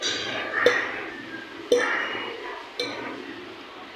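Metal clinking in a workshop: three sharp taps about a second apart, each ringing briefly.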